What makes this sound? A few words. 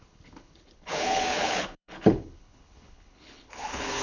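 cordless drill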